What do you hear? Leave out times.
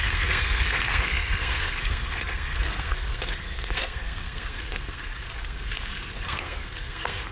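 Chicken pieces frying in a pan over a small gel-fuelled camping stove.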